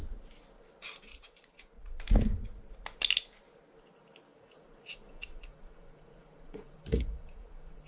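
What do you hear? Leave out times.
Light metallic clicks and taps from handling a brass fishing-reel spool, its bearing and a small screwdriver.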